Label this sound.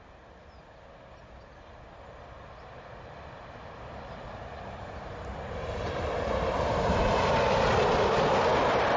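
train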